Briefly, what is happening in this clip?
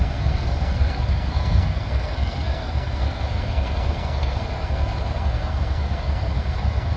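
Class 31 diesel locomotive's English Electric engine running as it passes close and draws away, its rumble fading steadily. A few sharp clicks sound along the way.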